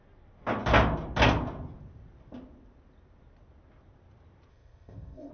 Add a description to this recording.
near fort Bengħajsa, the wind hits an iron door at a seemingly abandoned house. (SD702)